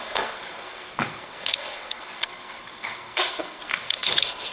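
Handling noise: scattered light clicks, taps and rustles, with a cluster of sharper clicks about four seconds in.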